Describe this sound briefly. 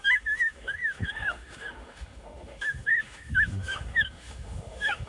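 A dog whining and yipping in many short, wavering high calls.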